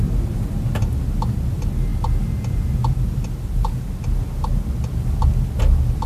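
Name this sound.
turn signal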